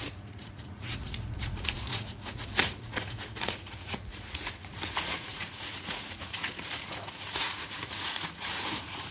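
Scissors snipping through plastic courier wrapping, then the plastic being peeled off and crinkled as the parcel is unwrapped: sharp snips and rustling, with a denser stretch of crinkling from about halfway through.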